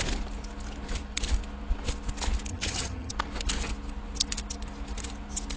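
Many small, irregular plastic clicks and ticks as the worn-out foam-and-foil capacitive pads are pulled off the key plungers of a Key Tronic keyboard, over a faint steady hum.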